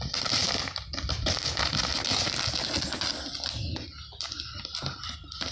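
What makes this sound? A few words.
deer antlers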